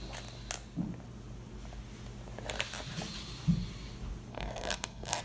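Paper pages of a large book being turned by hand: soft rustles and light taps, with a quicker run of page flips near the end, over a faint steady low hum.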